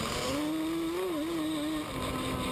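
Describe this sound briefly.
Yamaha Banshee's twin-cylinder two-stroke engine heard from on board while riding.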